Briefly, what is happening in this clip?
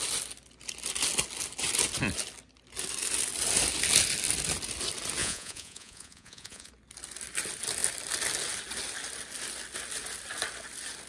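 Clear plastic packaging bag crinkling and rustling as it is handled, in uneven bouts.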